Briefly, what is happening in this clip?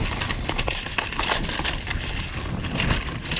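Wind rumbling on the microphone at riding speed over the clatter of an NS Fuzz downhill mountain bike on a rough dirt trail: tyres on dirt and roots, with the chain and frame knocking and rattling over bumps.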